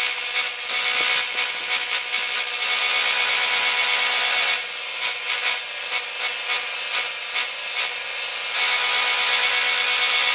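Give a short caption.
Vertical belt sander running with a steady motor hum.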